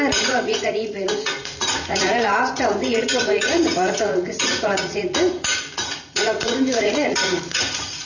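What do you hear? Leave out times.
A perforated stainless-steel ladle scraping and clinking against the bottom and sides of a stainless-steel pressure cooker, stirring cashews and raisins as they fry. There are frequent metallic clinks and wavering metal-on-metal squeals from the scraping, over a light sizzle.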